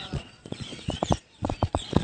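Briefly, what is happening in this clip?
Small birds chirping over a string of sharp clicks.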